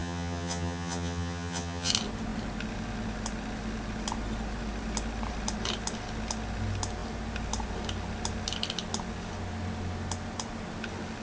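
Light, irregular clicks at a computer, about one or two a second, over a low steady hum.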